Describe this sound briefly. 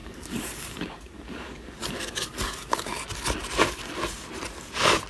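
Metal spoon pressing and scraping through chunks of cornstarch in a foil pan, giving light crunches and squeaks. A run of soft, even crunches comes first.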